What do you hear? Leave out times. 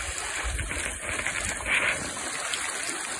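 Small mountain creek trickling faintly, with low wind rumble on the microphone.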